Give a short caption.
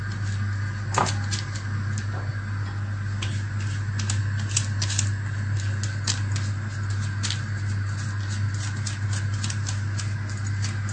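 Pastry brush dabbing beaten egg onto raw pastry patties on baking paper: scattered light ticks and soft paper crinkles, over a steady low hum.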